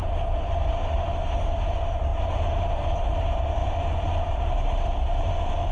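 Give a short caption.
4x4 off-road vehicle driving steadily along a gravel dirt road: a loud, even rumble of engine and tyres with a steady drone over it.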